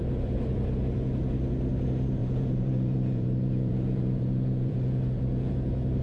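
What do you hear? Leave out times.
Kenworth W900 semi truck's diesel engine running steadily at highway cruising speed, a constant low drone with road noise, heard from inside the cab.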